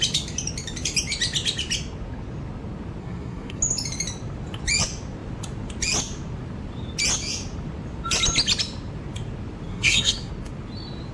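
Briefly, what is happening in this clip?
Lovebird calling. It begins with dense chattering.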